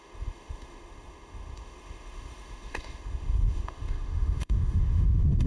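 A croquet mallet strikes a ball once with a sharp clack about two and a half seconds in, followed by a fainter click about a second later. Wind rumbles on the microphone, growing louder towards the end.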